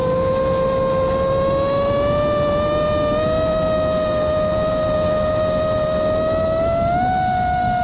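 Drone propellers whining at a steady pitch, the pitch dipping slightly at the start and rising near the end, over a low rushing noise.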